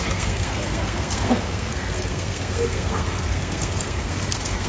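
Steady outdoor background noise with a low rumble, a few faint clicks, and faint distant voices; the goat itself makes no clear call.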